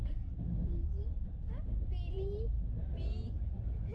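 Steady low rumble of a moving passenger train heard from inside the coach, with children's voices and laughter breaking in over it several times.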